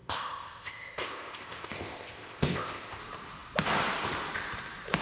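Badminton rackets striking a shuttlecock in a doubles rally: five sharp hits, a little over a second apart, echoing in a large sports hall.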